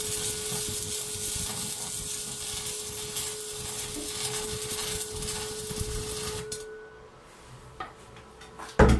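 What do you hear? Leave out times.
Stick (MMA) welding arc from a small inverter welder burning a 2.5 mm stainless electrode on stainless square tube.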